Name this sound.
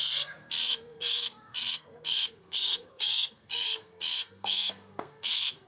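shrike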